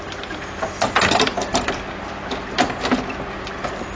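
Knocks and clatter of a Tohatsu 3.5 outboard motor's clamp bracket being set onto an inflatable dinghy's transom while the motor is not running. There is a quick cluster of knocks about a second in and a few more single knocks later.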